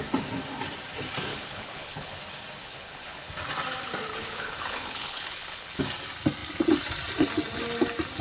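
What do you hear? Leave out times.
Fish pieces frying in hot oil in a metal kadai.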